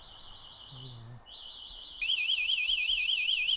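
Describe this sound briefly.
Yale Smart Living alarm siren going off.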